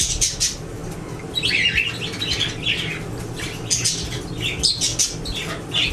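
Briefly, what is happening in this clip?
A group of budgerigars chattering and squawking, with a dense, irregular run of short high chirps throughout, over a steady low hum.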